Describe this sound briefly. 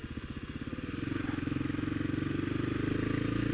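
Motorcycle engine running at low speed.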